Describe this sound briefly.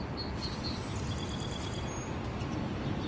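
Steady outdoor background noise, a low rumble of distant traffic or wind.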